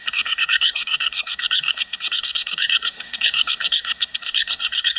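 A handheld bat squeaking over and over in distress: rapid, wavering high chirps, several a second, with a short pause just at the start.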